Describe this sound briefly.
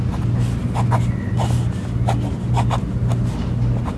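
A pen scratching and tapping on sketchbook paper in many quick, short strokes, faint, over a low steady hum.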